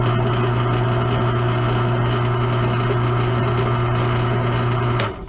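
A steady, even machine hum like a small motor running, which cuts off abruptly with a click about five seconds in.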